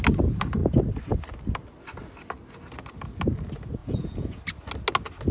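Irregular light clicks and knocks from hand work on a skylight's metal head flashing and rubber gasket, over a low rumble.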